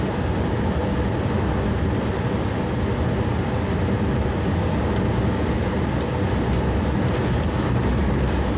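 Steady running noise of a moving 8-car H set electric train, heard from inside the carriage: a low rumble of wheels on rails, with a few faint clicks.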